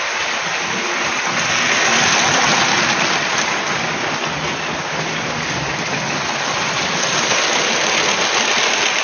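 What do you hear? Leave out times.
Lego train running on plastic track.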